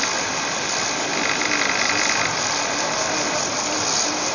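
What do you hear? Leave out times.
Meadow insects, crickets and grasshoppers, stridulating in a steady, unbroken high-pitched chorus in tall summer grass. Shorter, lower phrases come and go over it.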